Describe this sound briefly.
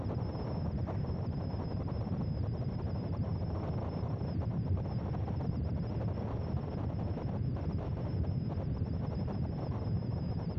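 Wind rushing over the microphone and steady road noise from a moving vehicle travelling at speed, with a thin, high, steady whine running through it.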